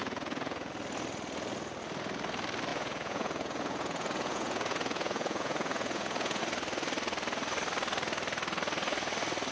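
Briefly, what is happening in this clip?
V-22 Osprey tiltrotor running: a steady rush of proprotor and turbine engine noise, with a thin high whine above it.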